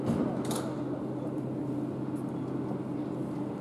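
Madrid Metro series 8400 train standing at a platform, its onboard equipment giving a steady hum. There is a short hiss about a second in.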